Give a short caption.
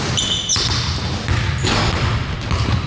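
A basketball bouncing on a hardwood gym floor: irregular sharp thuds from dribbling and shooting, with several short high-pitched sneaker squeaks on the court.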